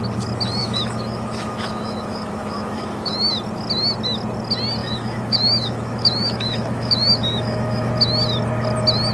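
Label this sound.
diesel locomotive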